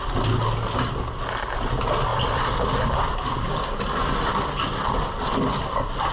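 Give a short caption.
Water sloshing and splashing irregularly as a caver wades through a knee-deep pool in a low cave passage.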